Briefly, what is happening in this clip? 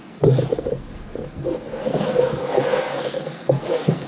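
Handling noise of a wrench being worked on a radiator's brass 90 elbow to snug it up and stop a small drip.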